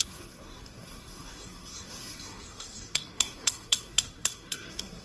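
Tent peg being hammered in: a single metallic strike, then a quick run of strikes near the end, about four a second, each with a short ringing note.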